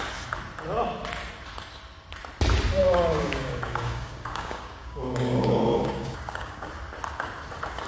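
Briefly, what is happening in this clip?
Table tennis rallies: the ball clicks sharply off the bats and the table in quick exchanges, point after point. Short bursts of voices come between the rallies.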